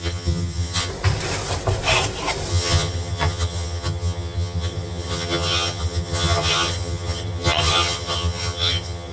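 Kitchen knife cutting a tomato on a wooden cutting board: scattered scraping and short knocks of the blade against the board, the loudest about three-quarters of the way through.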